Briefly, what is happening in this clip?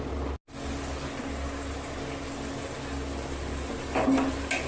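A metal spoon stirring and scraping mutton curry as it fries in an open pressure cooker.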